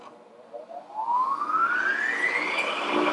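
A two-speed vertical milling machine's spindle motor is switched on with a click, then whines up in pitch for about two and a half seconds as it comes up to speed, and runs steadily near the end.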